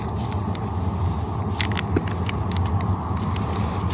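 Instant coffee stick packet being torn and crinkled open by hand: a few sharp crackles over a steady low rumble.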